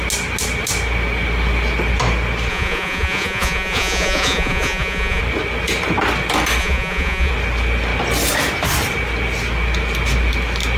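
A gas stove's spark igniter clicks four times in quick succession as a burner is lit under the pan. Scattered knocks and clatter follow, over a steady faint high tone and low hum.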